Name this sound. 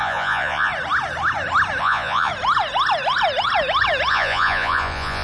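police siren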